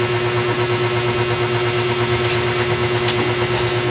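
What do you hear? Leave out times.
Steady electrical machine hum, even throughout.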